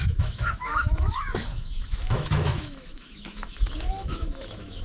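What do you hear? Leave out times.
Livestock bleating in short wavering calls, with a few sharp knocks and a brief voice fragment.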